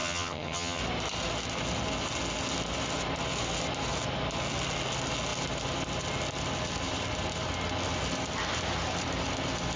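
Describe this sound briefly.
Stick-welding arc on galvanized structural steel.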